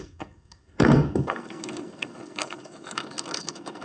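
Small metallic clicks and handling noises of MIG welding wire being cut and threaded into the inlet guide of a welder's wire-feed drive, with one louder knock a little under a second in.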